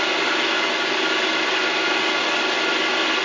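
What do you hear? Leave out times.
Milling machine running.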